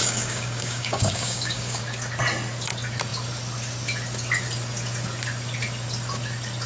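Scattered light clicks and taps from handling a circuit board, alligator clip and soldering iron on a workbench, sharpest right at the start and about two and a half seconds in, over a steady low hum.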